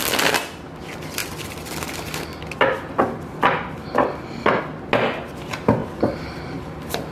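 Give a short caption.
A tarot deck shuffled by hand.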